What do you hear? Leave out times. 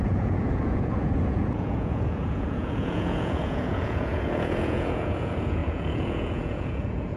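Road traffic: cars passing on a city road.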